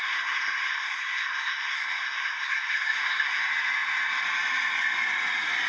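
An OO gauge model train running on the layout out of view: a steady hiss with a low rumble building from about halfway through as it comes nearer.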